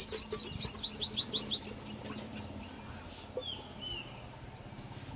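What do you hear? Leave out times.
Purple sunbird singing.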